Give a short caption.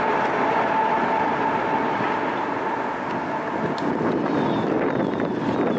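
Two CSX diesel locomotives running light past, engines and wheels on the rails, with a steady high whine through the sound.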